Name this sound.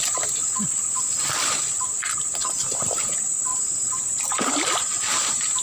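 water splashing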